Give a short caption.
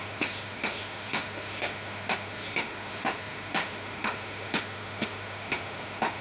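Potter's wheel turning.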